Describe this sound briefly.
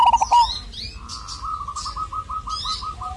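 Zebra dove (perkutut) singing.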